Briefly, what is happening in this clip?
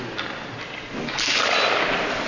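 Hockey skates and sticks on rink ice in an arena.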